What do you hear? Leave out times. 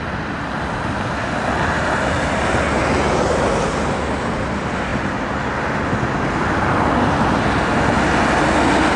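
Traffic noise from passing vehicles.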